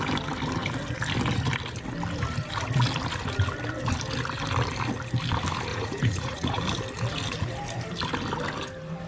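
Tap water running into a stainless steel bowl of sliced potatoes in a metal sink, with a hand swishing and rubbing the potatoes in the water. It cuts off suddenly near the end.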